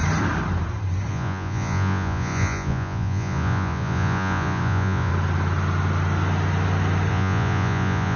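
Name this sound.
truck engine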